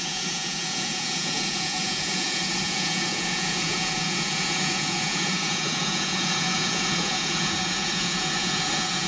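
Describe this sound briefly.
Steam locomotive letting off steam in a loud, steady hiss.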